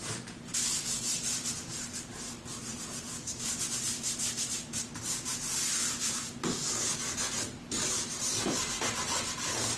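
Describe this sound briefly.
Stick of homemade wood charcoal scratching and rubbing across brown paper taped to a wall, in repeated strokes.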